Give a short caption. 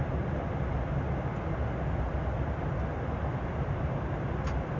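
Steady cabin noise of a Boeing 737 MAX 9: an even rush of air with engine rumble underneath.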